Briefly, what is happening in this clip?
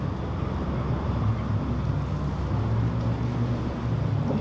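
Powerboat engines running steadily with a low hum as craft pass through the inlet, over water wash and wind buffeting the microphone.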